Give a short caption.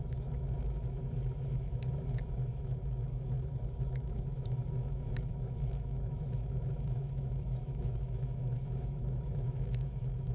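Wind rumble and tyre-on-tarmac noise from a road bike riding at about 20 mph, picked up by a bike-mounted action camera, with a few light clicks and rattles.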